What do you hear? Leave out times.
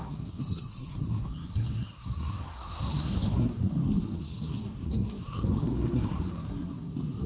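Wind buffeting the microphone in uneven gusts, over beach-goers' voices and small waves washing onto the sand.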